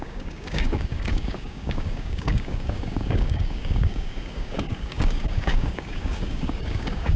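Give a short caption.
Mountain bike clattering and knocking over a rough grassy trail, with a steady low rumble of wind and tyres on the rider's camera microphone.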